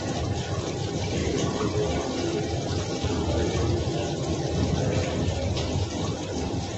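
Chicken pieces sizzling and bubbling gently in their own juices in a kadai on the stove: a faint, steady sizzle.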